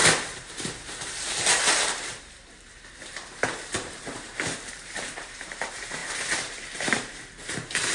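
Scissors snipping through plastic bubble wrap, the wrap crinkling and rustling in irregular bursts as it is cut and pulled apart, with a few sharp clicks between.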